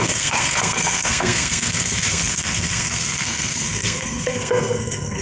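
Diced potatoes sizzling in hot mustard oil, with a wooden spatula scraping and clicking through them during the first second or so. Near the end a glass lid knocks down onto the pan with a short ring, and the sizzle turns faint and dull.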